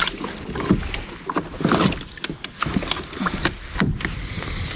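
Irregular knocks and clunks on an Old Town pedal kayak's plastic hull and fittings as gear is handled in the cockpit, with one sharp click about four seconds in.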